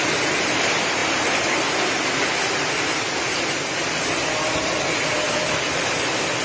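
Heavy rain pouring down, a loud steady hiss that cuts off abruptly near the end.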